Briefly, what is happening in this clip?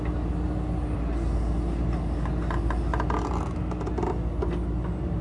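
JCB 3DX backhoe loader's diesel engine running steadily under digging load as the backhoe arm works.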